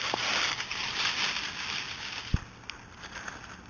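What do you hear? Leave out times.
Dry fallen leaves crunching and rustling as Yorkshire terrier puppies scramble and tussle through them.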